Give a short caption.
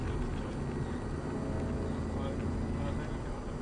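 Volkswagen Golf VII GTI's turbocharged 2.0-litre four-cylinder heard from inside the cabin under acceleration, its note rising slowly.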